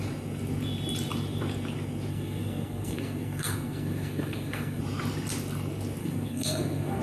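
Rice and curry being squished and mixed by hand on a plate, with soft chewing and a few light clicks; the two sharpest clicks come about three and a half and six and a half seconds in. A steady low hum runs underneath.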